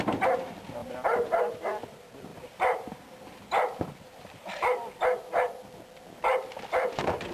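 A dog barking over and over, short barks in irregular runs of one to three, about a dozen in all.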